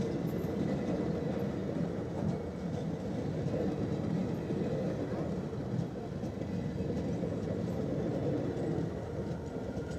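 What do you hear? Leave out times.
Indian Railways passenger coaches of an express train rolling past at speed: a steady rumble of wheels on rail with scattered clatter.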